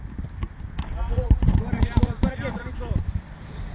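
Live sound from a floodlit five-a-side football pitch: players' voices calling out on the field, with a few sharp ball kicks in the first second.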